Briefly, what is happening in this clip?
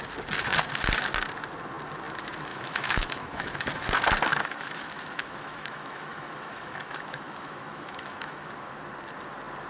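Vacuum cleaner running steadily with its wand on a pile of dust and debris on carpet. There are several loud crackling, rattling bursts as grit and bits are sucked up the tube.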